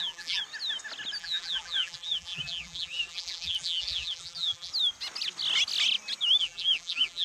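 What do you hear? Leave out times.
Chestnut-bellied seed finch (curió) singing.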